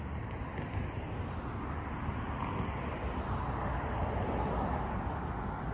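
Road traffic on a city street: cars driving past, a steady rush of tyres and engines that swells about two-thirds of the way through as a car goes by, then eases.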